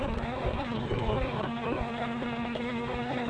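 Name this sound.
light aircraft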